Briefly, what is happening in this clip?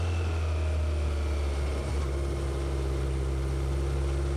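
BMW K1100LT's inline-four engine running under way, its note stepping down and rising again several times as the revs change.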